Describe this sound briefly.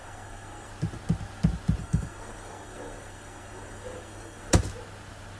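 Computer keyboard keystrokes heard as dull low thumps.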